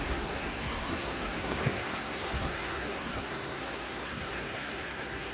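Shallow brook running over mossy rocks and small cascades: a steady rush of water.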